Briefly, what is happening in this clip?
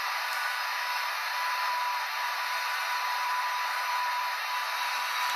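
Model diesel locomotive's sound-fitted engine running steadily, a tinny, hissy whirr with a steady whine.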